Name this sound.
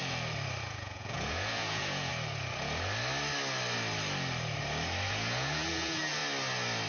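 motorcycle engine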